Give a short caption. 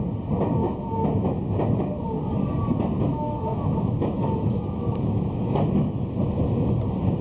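Tokyu Toyoko Line electric commuter train running on rails, heard from inside a car: a steady rumble with wheels clacking over rail joints.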